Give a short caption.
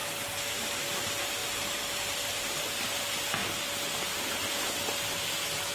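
Steady hiss of a high-pressure water jet spraying from a hose or sprinkler and splashing into a pool, with a faint steady tone underneath and a couple of light clicks.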